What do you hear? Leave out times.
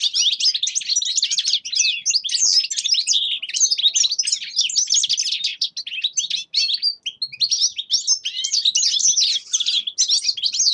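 Caged finches, European goldfinches among them, singing: a continuous, rapid, high twittering that never pauses.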